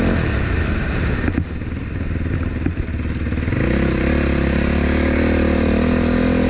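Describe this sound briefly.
Racing quad ATV's engine heard from onboard, revving up and down repeatedly as the throttle is worked through corners and straights, with brief drops off the throttle.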